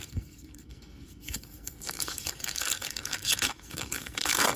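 Foil wrapper of a Panini Mosaic trading-card pack being torn open and crinkled by hand. It starts about two seconds in and is loudest near the end.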